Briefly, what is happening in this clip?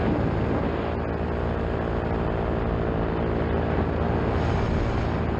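Paramotor trike's Vittorazi Moster two-stroke engine and propeller running steadily in flight.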